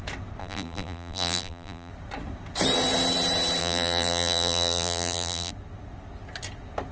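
Milwaukee cordless ratchet spinning a 10 mm nut off the door check. A short burst comes about a second in, then a steady run of about three seconds starting about two and a half seconds in, with a few light clicks around it.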